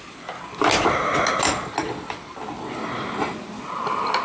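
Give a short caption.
Bench vise being cranked shut on a socket and ratchet head to press a new bushing into the ratchet.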